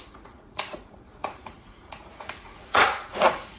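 Plastic toy train track pieces tapping and clicking as they are fitted together, then a louder clatter of loose track pieces being rummaged about three seconds in.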